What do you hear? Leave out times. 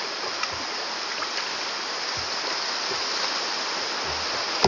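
River rapids rushing, a steady hiss of moving water that grows steadily louder as the kayak drifts toward them.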